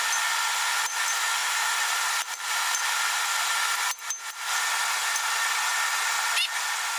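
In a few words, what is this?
hammer punching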